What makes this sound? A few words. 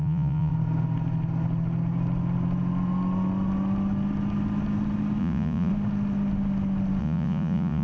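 motorcycle engine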